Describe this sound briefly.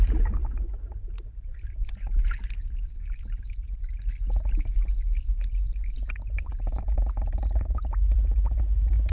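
Muffled underwater sound picked up by a GoPro in its waterproof housing, dunked in a shallow river.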